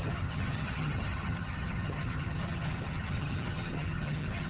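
Steady low rumble of an idling vehicle engine, with a few faint knocks.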